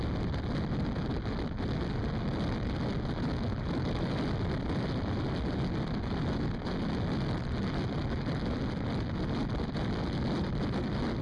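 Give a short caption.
Loud, steady wind rushing on the microphone of a camera on a motorcycle moving at road speed, mixed with the motorcycle's running noise.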